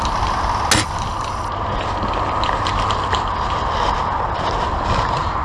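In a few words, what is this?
airsoft rifle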